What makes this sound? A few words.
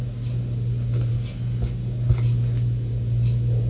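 hum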